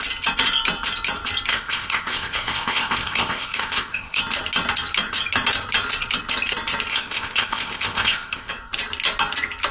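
Hydraulic shop press being pumped, its ram pushing down on a socket to press the old bushing out of a control arm: a steady run of rapid metallic clicks.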